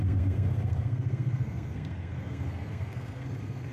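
A motor vehicle engine running in the street, loud at first and fading away about one and a half seconds in, over steady traffic noise.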